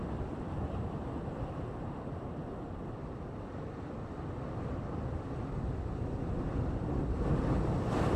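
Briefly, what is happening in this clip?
Ocean waves breaking over boulders on a rocky shore.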